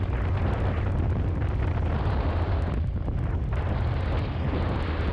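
Wind buffeting the microphone on a moving sport motorcycle, a loud continuous rush over the low drone of the bike's engine, easing briefly about three seconds in.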